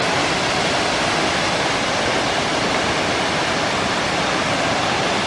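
Waterfall on Bear Run: a steady, even rush of falling water with no breaks.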